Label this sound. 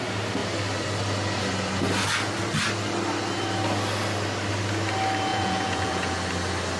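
hum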